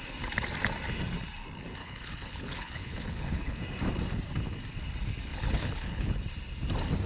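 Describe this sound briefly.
Wind rushing over a bike-mounted action camera's microphone, with the rumble and rattle of a downhill mountain bike's tyres and frame on a dirt trail.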